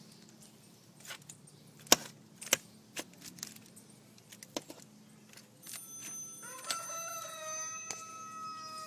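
A few sharp clicks and crinkles of a fork working smoked chicken on aluminium foil. About seven seconds in, a rooster crows once, a long held call that sags at the end.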